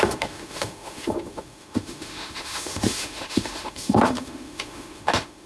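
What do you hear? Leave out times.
Pages of a large old book being turned by hand.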